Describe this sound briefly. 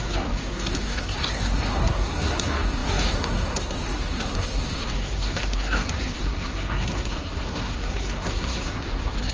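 Water running from a garden hose and splashing as it is used to rinse the face and body, a steady trickle broken by short splashes.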